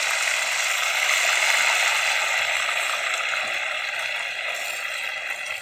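Hot oil sizzling steadily as a batch of tilapia fillet pieces deep-fries, easing off somewhat over the last few seconds.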